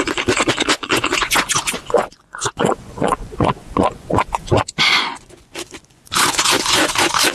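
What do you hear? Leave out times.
Close-miked chewing of crispy fried chicken: a dense, rapid crackle of crunching batter crust, broken by a few brief pauses.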